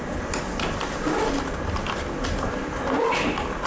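Scattered light clicks and knocks from hands handling a small toy RC car, with a short pitched sound a little past three seconds in.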